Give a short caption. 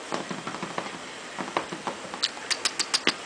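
Small puppy scrabbling and nosing about, making light scattered clicks and taps.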